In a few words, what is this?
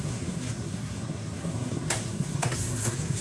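cutlery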